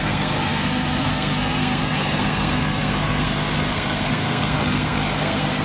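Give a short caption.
Steady mechanical hum with an even hiss, unchanging throughout.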